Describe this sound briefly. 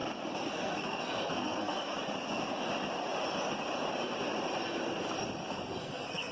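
Freight train of tank cars rolling past at close range: steady noise of steel wheels running on the rails.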